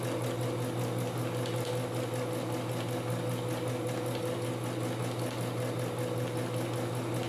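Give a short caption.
Household electric sewing machine running continuously at a steady speed, free-motion quilting through layered fabric with a darning foot. It makes a steady hum that holds one even pitch.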